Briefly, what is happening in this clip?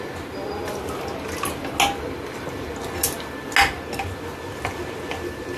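Steel spoon stirring damp semolina in a glass bowl, clinking against the glass about a dozen times at irregular intervals, each clink ringing briefly.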